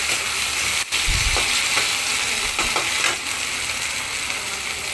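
Chopped onions, green chillies, tomatoes and ginger sizzling steadily in hot oil in a metal kadai while being lightly stir-fried. A steel spatula scrapes and knocks against the pan a few times, about a second in and again around the middle.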